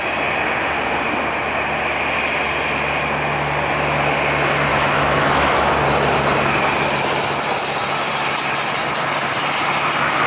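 Cessna 680A Citation Latitude business jet on final approach, its twin Pratt & Whitney Canada PW306D1 turbofans giving a steady high whine over a rushing jet noise. It grows a little louder about halfway through as the jet comes closer.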